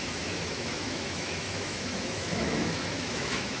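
Steady wash of noise over a low hum from aquarium equipment: filters and air bubblers running in rows of saltwater display tanks.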